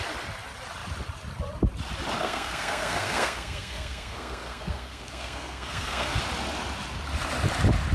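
Small waves washing and lapping on a sandy shore of a calm sea, swelling and fading in several surges. Wind buffets the microphone, with sharp low thumps about one and a half seconds in and again near the end.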